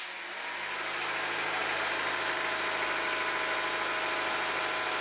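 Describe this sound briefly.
Honda Civic's four-cylinder engine being started.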